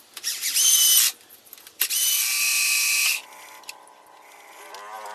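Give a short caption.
Cordless drill drilling a centre hole in a small steel part, run in three short bursts with a high whine, each longer than the last.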